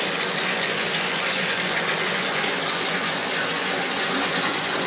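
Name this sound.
bathtub tap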